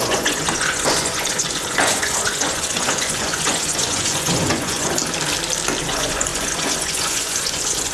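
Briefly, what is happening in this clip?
Batter-coated purnam burelu deep-frying in hot oil in a kadai: a steady bubbling sizzle, with a few sharp clicks of a metal slotted spoon as the balls are turned over.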